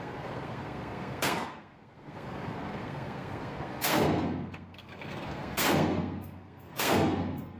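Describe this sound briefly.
Handgun shots at an indoor range.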